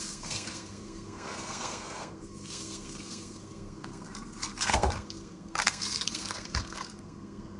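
Salad being tossed in a stainless steel bowl with a metal fork and spoon: irregular rustling of dressed lettuce and croutons, with utensils scraping and clinking against the bowl and one louder knock a little past the middle. A steady low hum runs underneath.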